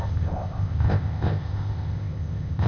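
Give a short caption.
A large maxi-scooter's engine running loudly close by, revved briefly a couple of times, with voices over it.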